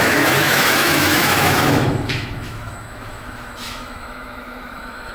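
CNC router gantry traversing on its servo-driven ball screw and linear rails: a loud whirring rush that swells and dies away over about two seconds, followed by a couple of faint clicks.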